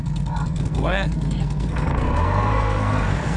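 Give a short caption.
Snorkeled ATV engine running steadily under load as the machine churns through deep mud and water.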